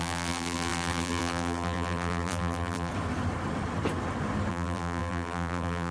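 Two Yamaha V6 200 fuel-injected two-stroke outboard motors idling steadily. The port motor, freshly rebuilt after a worn connecting rod bearing, runs with no knocking.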